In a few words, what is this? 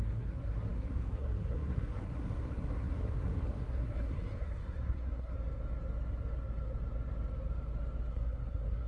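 motorcycle engine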